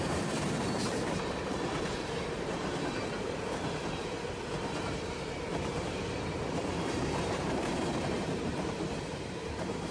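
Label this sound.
train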